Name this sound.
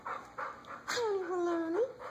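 dog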